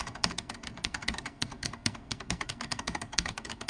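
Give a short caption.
Typing on a computer keyboard.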